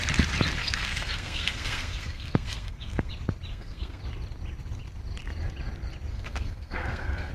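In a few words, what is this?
leaf rustling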